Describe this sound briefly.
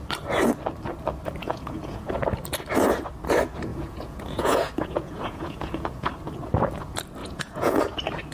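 Close-miked chewing and slurping of wide potato noodles and malatang: a steady run of small wet mouth clicks, broken by several louder slurps.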